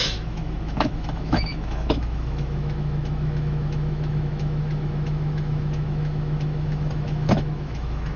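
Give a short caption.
Diesel engine of a Kia Bongo 3 box truck idling steadily, heard from inside the cab.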